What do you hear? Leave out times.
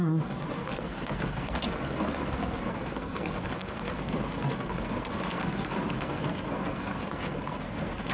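Steady rain hitting a car's roof and windows, heard from inside the cabin, with small clicks of chewing.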